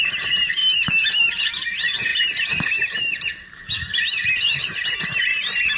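A dense chorus of many birds chirping and calling over one another, breaking off briefly about two-thirds of the way through and then resuming. A few sharp knocks sound over it, one near the start, one about half a second in and one about two and a half seconds in.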